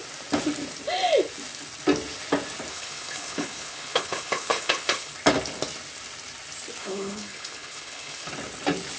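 Oil sizzling in a stainless steel frying pan as bell pepper strips are stirred and lifted out with a wooden ladle, with sharp taps of the wooden ladle against the cookware; a quick run of taps comes about four seconds in.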